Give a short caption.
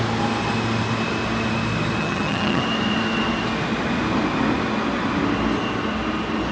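New York subway train of the R160 type moving off along the track.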